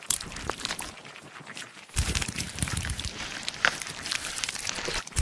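Crackling, crunching ASMR foley of a blade scraping through a crusty mass, with scattered sharp clicks and pops throughout and a fuller rustling scrape starting about two seconds in.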